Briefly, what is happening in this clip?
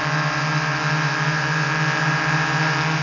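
Multirotor drone's electric motors and propellers whining as it flies, several motor pitches rising and falling against one another.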